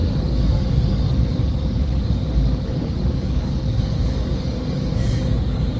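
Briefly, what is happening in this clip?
Caltrain passenger train running along the track, heard from inside the car: a steady rumble of wheels on rail with a constant hum.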